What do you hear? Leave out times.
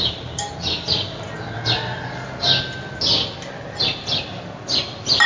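Metal whisk stirring a thick spice-and-yogurt paste in a glass bowl.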